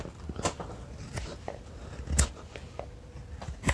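Knife slicing strips of wood off the back of a wooden spoon blank: about four short, sharp cuts, the loudest a little past two seconds in, with small ticks between.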